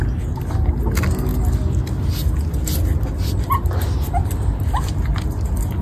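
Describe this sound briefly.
A litter of one-month-old puppies nursing from their mother dog: scattered short wet clicks of suckling over a steady low rumble.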